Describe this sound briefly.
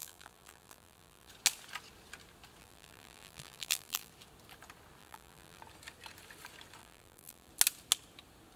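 Dry dead wood snapping and cracking as branches and twigs are broken by hand for firewood, heard as scattered sharp snaps, with sticks knocking together and dry leaf litter rustling.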